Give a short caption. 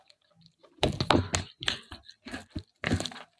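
Cat chewing fried fish close to the microphone.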